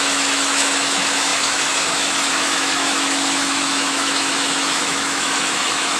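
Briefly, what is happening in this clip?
Reef aquarium system running: a steady rush of circulating water and pumps, with a steady low hum underneath.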